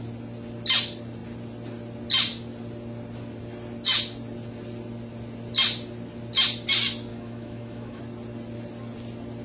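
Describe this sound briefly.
Zebra finches giving short, loud calls: singly and in quick twos and threes.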